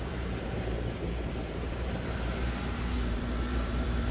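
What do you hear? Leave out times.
Residential heat pump outdoor unit running in heating mode: a steady compressor and fan hum, heard up close through the open service panel. The unit keeps running rather than pumping down, with its restricted TXV external equalizer tube repaired by pinching off.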